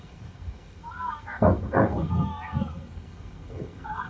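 A dog whining and yowling in a short run of high, wavering cries that starts about a second in, with two louder cries near the middle.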